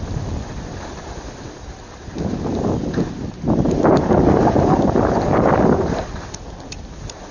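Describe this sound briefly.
Wind rushing over a helmet camera's microphone, mixed with skis hissing over snow on a downhill run. It swells and fades in three long waves.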